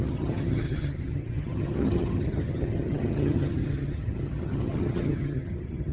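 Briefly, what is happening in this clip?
Loaded coal train's freight cars rolling past close by: a steady heavy rumble of steel wheels on the rails with a rhythmic clickety-clack.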